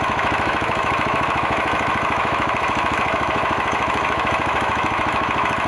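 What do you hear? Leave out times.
The small gasoline engine of a homemade band sawmill running steadily.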